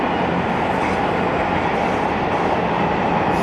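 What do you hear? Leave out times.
Freightliner Class 66 diesel locomotive, with its two-stroke V12 engine, hauling a container freight train past at close range.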